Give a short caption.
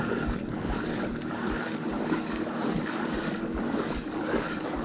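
Boat motor running underway, its note climbing slowly as the boat picks up speed, with wind buffeting the microphone and water rushing past the hull.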